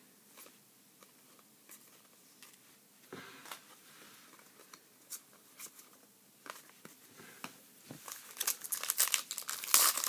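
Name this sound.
card pack wrapper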